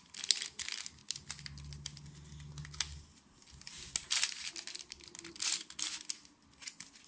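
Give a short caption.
Plastic 3x3 Rubik's cube being turned by hand: a quick, irregular run of clicking and clacking layer turns.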